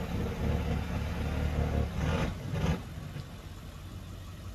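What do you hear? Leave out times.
Mercury outboard on an Allison hot-rod boat running in the water at the trailer, its revs rising and falling again and again and throwing up propeller spray.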